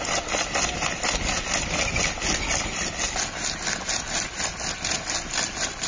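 A wire hand whisk spun rapidly back and forth between the palms in a metal kadai of boiled greens, churning and mashing them to a thick paste with a fast, even swishing, about four or five strokes a second.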